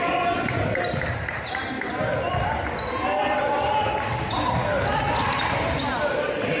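Basketball dribbled on a hardwood gym floor, a quick run of bounces in the first two seconds or so, with players' and spectators' voices echoing in the hall through the rest.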